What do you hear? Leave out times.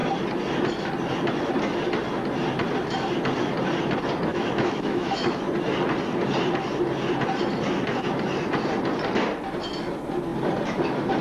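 An old power hacksaw running.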